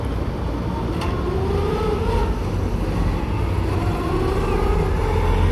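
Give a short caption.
Steady low rumble of background traffic.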